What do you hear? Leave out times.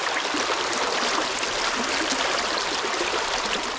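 Steady rush of a fast, high river current.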